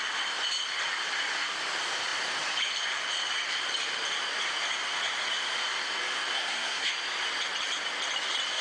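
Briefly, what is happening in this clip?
Glass bottle washing machine and its conveyor running: a continuous mechanical din with a steady high whine, and glass bottles clinking as they move along the line.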